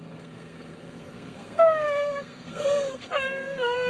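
A young woman crying in long, drawn-out wails, three in a row starting about two seconds in, each sliding slightly down in pitch. She is still groggy from the sedation given for her wisdom tooth extraction. A low, steady car-interior hum lies underneath.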